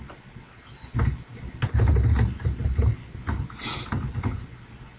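Computer keyboard being typed on: irregular runs of key strokes that come through mostly as dull low thumps, with faint clicks on top.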